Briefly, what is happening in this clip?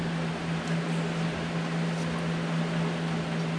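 Aluminum radiator being worked down into a car's engine bay for a test fit, with a few light knocks as it bumps against its mounts.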